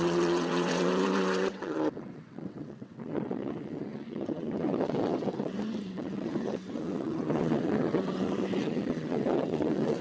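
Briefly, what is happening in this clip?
Rally cars at full throttle on a gravel stage, their engines revving hard and climbing in pitch through one gear change after another, with tyre and gravel noise over the top.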